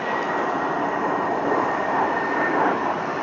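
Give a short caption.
Jet engines of an Airbus A321 airliner on final approach and landing: a steady loud rush with a faint whistle that slowly falls in pitch.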